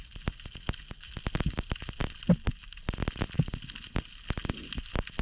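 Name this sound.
underwater clicks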